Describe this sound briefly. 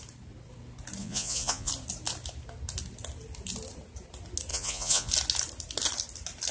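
Small clear plastic packet of sequins crinkling and crackling as fingers pick and pull at it, trying to get it open.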